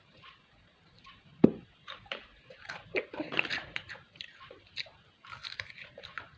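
A child chewing crunchy snack chips, with irregular crunches and one sharp loud snap about one and a half seconds in, then crunching bites of a raw carrot near the end.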